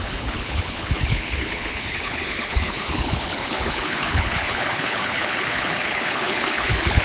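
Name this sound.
stream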